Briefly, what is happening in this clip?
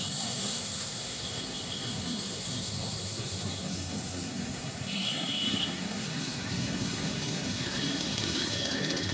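Motor vehicle engine running steadily amid road traffic, with a steady high hiss.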